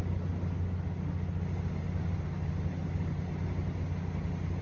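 Steady low rumble of a passenger train in motion, heard from inside the carriage.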